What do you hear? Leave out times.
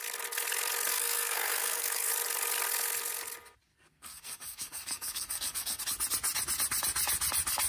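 Sandpaper rubbed by hand over a carved wooden lure body in quick back-and-forth strokes.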